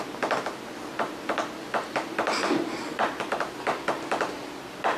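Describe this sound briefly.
Construction work outside the home.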